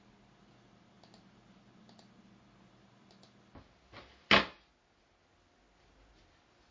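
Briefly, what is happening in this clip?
Small objects set down one by one on a wooden tabletop.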